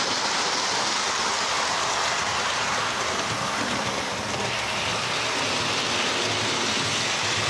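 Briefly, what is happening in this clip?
Hornby OO gauge Class 43 HST model train running around a layout track: a steady rushing rumble of the wheels and motor on the rails.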